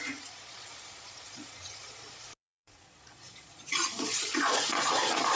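Tomato-onion tadka in ghee sizzling faintly in a metal kadhai. About four seconds in, a metal ladle begins stirring it, scraping repeatedly against the pan over a louder sizzle: the tomatoes have softened and the masala is being fried.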